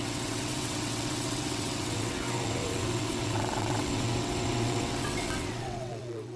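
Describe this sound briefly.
An electric motor-driven machine spinning up, running steadily with a strong low hum and a high hiss.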